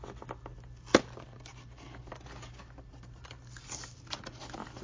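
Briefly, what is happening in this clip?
Hands handling and opening an action figure's blister-card packaging.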